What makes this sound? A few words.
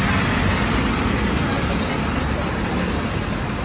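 bus engine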